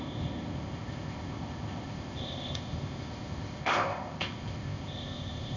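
A rock tossed off a high roof hits the ground far below about three and a half seconds in: one sharp crack with a short ringing tail. Steady wind noise runs underneath.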